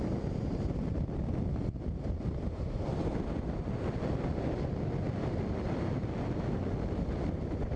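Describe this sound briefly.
Wind rushing and buffeting over the microphone of a camera riding on a moving 125 cc motorcycle, with the bike's engine running at cruising speed underneath.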